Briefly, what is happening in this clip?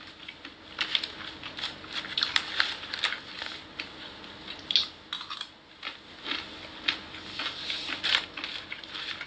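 Rapid, irregular light clicking and clinking of utensils against a dish.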